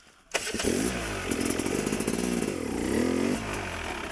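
Two-stroke enduro dirt bike engine firing up about half a second in, then revved up and down several times with throttle blips.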